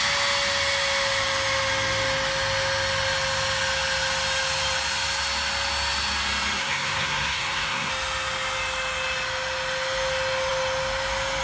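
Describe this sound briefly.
Corded compact trim router running at full speed, its bit cutting a circular groove in a wooden board as it is swung around on a trammel arm. A steady high motor whine, its pitch wavering slightly as the bit takes load, over the noisy rasp of the cut.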